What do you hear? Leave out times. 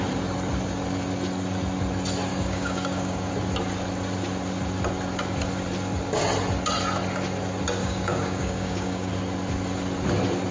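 Ladle stirring chicken and vegetables in an aluminium pot, knocking and scraping against the pot a number of times.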